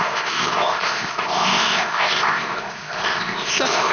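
Ice hockey skate blades scraping on rink ice: hissing scrapes at the start, about two seconds in and again near the end, with one sharp click of a stick on the puck about a second in.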